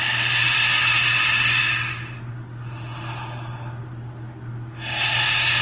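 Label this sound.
breathing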